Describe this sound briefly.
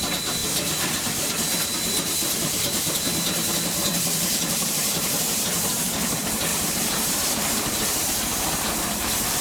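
Shay geared steam locomotive hissing steadily as it rolls past at close range, with faint clicks from its running gear and wheels.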